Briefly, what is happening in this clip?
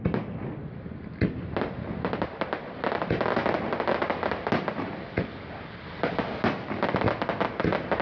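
Aerial fireworks.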